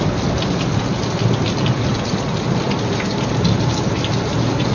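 Heavy rain falling steadily, with many scattered sharp drop hits.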